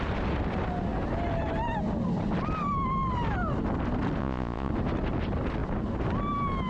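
Heavy wind rushing over the microphone on a moving roller coaster, with riders letting out long whooping screams that rise and fall in pitch, about two and a half seconds in and again near the end.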